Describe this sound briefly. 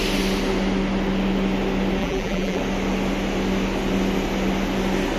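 Copper wire granulator running.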